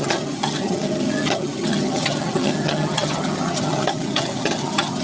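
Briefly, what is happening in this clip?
Noodles and vegetables sizzling in a large wok while a metal spatula scrapes and clacks against the pan in quick, irregular strokes.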